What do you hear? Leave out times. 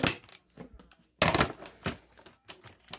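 Vacuum cleaner running steadily while it sucks up a pile of pencil shavings, buttons and paper bits from carpet, the debris crackling and rattling into the nozzle.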